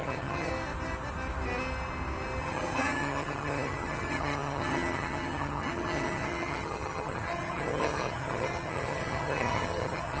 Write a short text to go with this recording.
far away from the other activities on the field, a woman is practising on the accordion. further crickets and noise of the nearby autobahn. (SD702 DPA4060)